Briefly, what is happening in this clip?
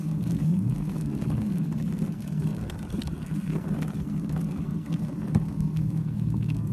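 A low, steady engine-like rumble whose pitch wavers slowly up and down, with scattered light clicks and crunches over it.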